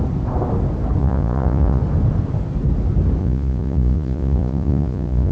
Rue Claude Delaroa, Saint-Étienne, France - St-Etienne - orage d'été
St-Etienne (Loire)
Orage d'été - soir